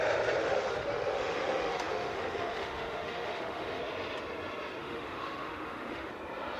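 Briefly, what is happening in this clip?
Eurofighter Typhoon's twin EJ200 turbofans whining as the jet touches down and rolls out along the runway.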